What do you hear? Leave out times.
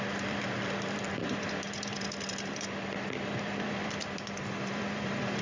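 A 5 mm Allen key working the socket-head screws out of a kart engine's Bendix cover: a few sharp metallic clicks as the key seats and shifts in the screw heads, over a steady low hum.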